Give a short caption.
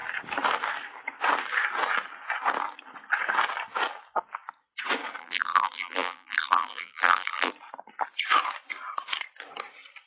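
Close-miked crunching and chewing of big mouthfuls of refrozen shaved ice, bite after bite.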